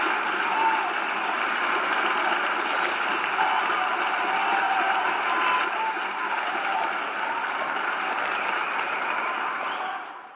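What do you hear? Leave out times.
Audience applauding steadily, with some voices mixed in.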